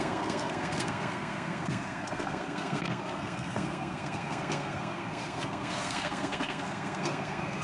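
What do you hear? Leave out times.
Steady background hum of outdoor street ambience, with a few sharp knocks of a knife on a plastic cutting board as bananas are sliced.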